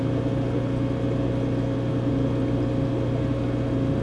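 Steady low hum of room tone with a faint even hiss, unchanging, with no distinct events.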